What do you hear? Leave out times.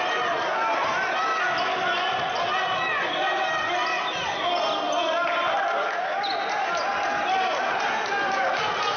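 Basketball game sound in a gym: a ball bouncing on the hardwood court amid steady crowd chatter, with scattered short knocks.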